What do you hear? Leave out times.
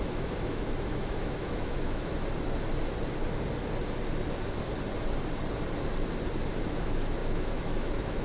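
Graphite pencil scratching on drawing paper in continuous shading strokes, over a steady low hum.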